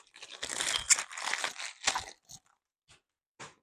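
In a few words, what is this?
paper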